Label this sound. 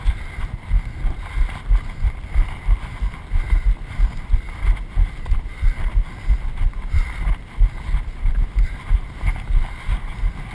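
footsteps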